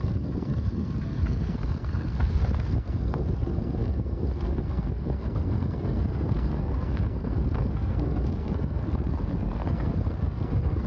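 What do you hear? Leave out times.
Steady wind noise buffeting the microphone, heaviest in the low rumble, from travel along a dirt road, with a few faint ticks.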